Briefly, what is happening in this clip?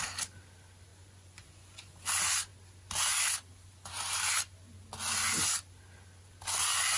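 Plastic scraper dragged across a stencil, scraping off excess thick modeling paste.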